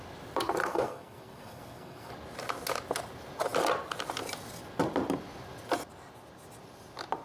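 A handful of light wooden knocks and clicks at irregular intervals: a board being handled and set against the wooden fence of a mortising jig.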